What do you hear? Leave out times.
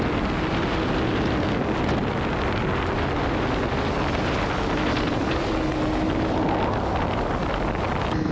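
Dirt bike engine running under throttle as it is ridden, with wind noise on the microphone.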